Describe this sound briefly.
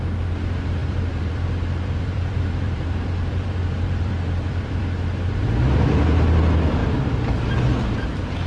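2018 Toyota Tundra's V8 engine as the truck crawls a rocky trail. It holds a steady low drone.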